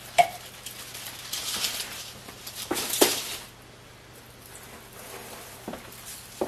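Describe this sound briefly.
Rustling and handling of an artificial leaf wreath taken off a door, with a few sharp knocks and clicks.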